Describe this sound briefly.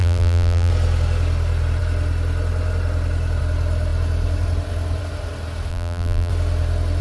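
A Kawasaki Ridge side-by-side's 999 cc inline-four engine idling steadily with a deep, even hum.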